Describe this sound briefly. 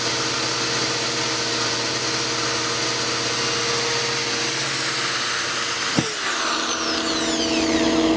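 Corded electric drill running in reverse, its bit cutting through a boat hull's fiberglass gel coat so the gel coat won't crack.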